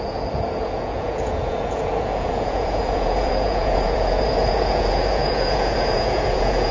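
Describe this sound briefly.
Diesel-hauled passenger train running past on an elevated viaduct.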